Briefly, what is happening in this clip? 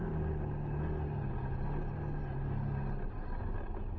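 Quad bike (ATV) engine running as it is ridden along a dirt trail, its pitch rising and falling again and again as the throttle is opened and eased off, over a steady rushing noise.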